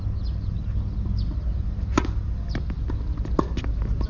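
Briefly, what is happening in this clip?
Tennis rally.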